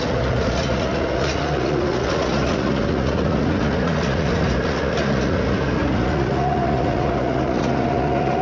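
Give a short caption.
John Deere 9RX 640 track tractor's Cummins QSX15 diesel engine running steadily while pulling tillage, with the hitched Case IH 330 Tru Tandem Turbo vertical tillage tool and rolling harrow rattling and clanking behind it, full of sharp clicks.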